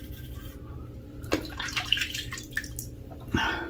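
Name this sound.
safety razor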